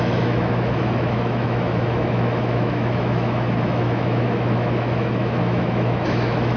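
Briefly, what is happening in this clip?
Battery charger humming steadily at a low pitch under a faint hiss while it charges a motorcycle battery.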